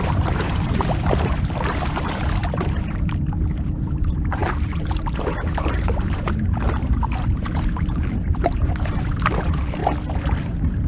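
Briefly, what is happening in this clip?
Water lapping against a small fishing boat's hull with wind on the microphone, and a run of crackling splashes as a hooked shark thrashes at the surface beside the boat.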